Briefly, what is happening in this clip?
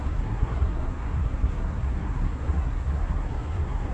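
Steady low rumble of a diesel railcar idling at a standstill, mixed with the hum of surrounding city traffic, with a thin steady high whine above it.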